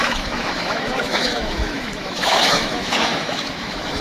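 Splashing of shallow river water as bamboo polo fish traps are plunged and pushed through it by people wading, in several short bursts with the loudest about halfway through. Faint voices are heard behind.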